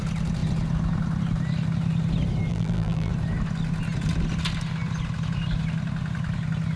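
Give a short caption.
Engine of a two-wheel walking tractor with cage wheels running steadily under load while it works the soil.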